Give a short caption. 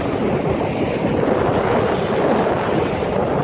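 Strong wind buffeting the microphone, with water rushing and splashing along the hull of a Starwind 19 sailboat sailing hard in high wind.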